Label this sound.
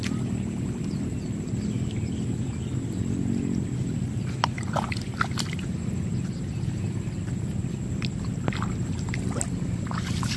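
water splashing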